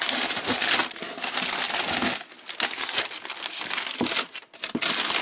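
Crumpled packing paper rustling and crinkling as it is handled and pulled out of a cardboard box, with a short lull about halfway through.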